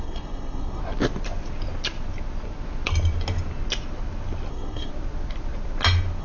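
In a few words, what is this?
cutlery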